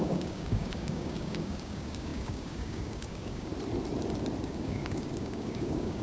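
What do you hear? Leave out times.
Thunderstorm: steady rain hissing.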